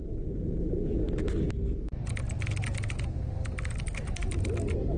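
Two quick runs of sharp clicks, about ten a second, over a steady low vehicle rumble.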